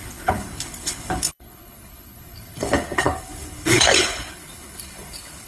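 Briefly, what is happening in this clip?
A ceramic dog-treat jar clinking and clattering as a hand reaches in for treats. Scattered sharp clicks come first.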